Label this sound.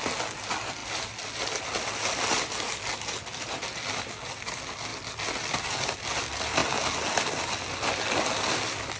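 plastic mailer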